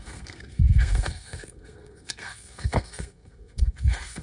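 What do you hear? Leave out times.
Pages of a glossy paper booklet being turned and handled: scattered paper rustles and crackles, with two soft low thumps of handling.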